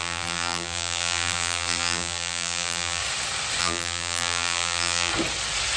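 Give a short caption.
Veg chowmein noodles and vegetables sizzling in a hot black wok as a spatula stir-fries them.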